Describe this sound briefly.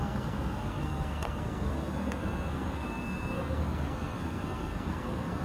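A small electric RC model plane flying overhead, its brushless motor and scale four-blade propeller giving a faint high whine that drifts in pitch, over a steady low rumble.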